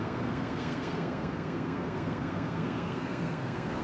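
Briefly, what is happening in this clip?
Montreal Metro train standing at a platform in an underground station, its equipment giving a steady hum and rumble.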